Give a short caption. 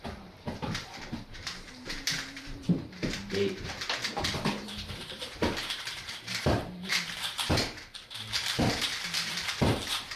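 Plastic 3x3 speed cubes being turned fast, a dense rapid clicking rattle, with sharp knocks as cubes are handled and set down on the timer mats. Low talk murmurs underneath.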